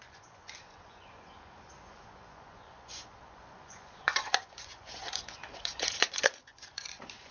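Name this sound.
clattering objects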